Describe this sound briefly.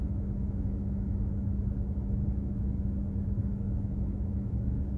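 Container ship's engines and machinery running under way: a steady low rumble with a constant hum.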